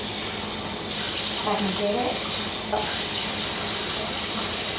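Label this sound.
water tap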